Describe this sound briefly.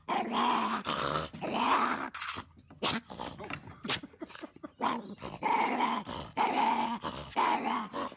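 Maltese puppy growling in irritation: a long run of growls with short breaks between them.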